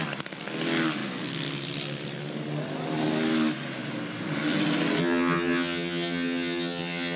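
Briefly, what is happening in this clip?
Supermoto race motorcycles riding through a corner one after another, engines revving up and dropping in pitch again and again as the riders brake, shift and accelerate.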